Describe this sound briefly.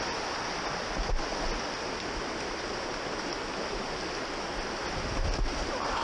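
Small woodland brook running steadily, an even rushing of water.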